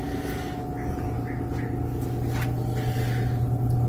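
Steady low electrical hum with a faint higher steady tone, the store's room tone, growing slightly louder toward the end, with a few faint soft knocks.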